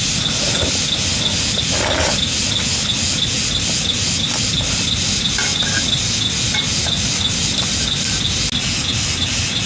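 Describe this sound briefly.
Insects trilling steadily, a fast pulsing high-pitched chirr, with a few short knocks from something being handled.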